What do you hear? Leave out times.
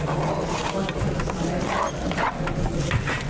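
Kitchen work noise: a spatula scraping and knocking in a skillet.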